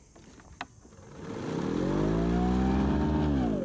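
Toro 60V electric recycler mower's motor and blade starting, with a click just before it spins up in a rising whine, then winding down in falling pitch as it cuts out near the end: the excess load of thick, wet grass packed under the deck stops it.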